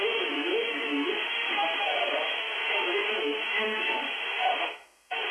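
Royal Air Force Volmet shortwave weather broadcast on 5450 kHz, received in upper sideband on a software-defined radio: a voice reading aviation weather, thin and band-limited over steady static hiss. The signal drops out abruptly for a moment about five seconds in.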